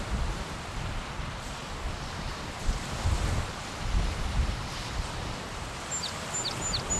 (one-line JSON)
{"title": "Chemin du Bout den Bas, La Baleine, QC, Canada - Isle-aux-Courdes, Beach, Amb", "date": "2021-07-01 09:11:00", "latitude": "47.42", "longitude": "-70.32", "altitude": "2", "timezone": "America/Toronto"}